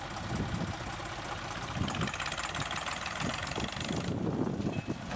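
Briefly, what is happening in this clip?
Small Simplex diesel locomotive's engine running as it hauls a narrow-gauge passenger train away along the track.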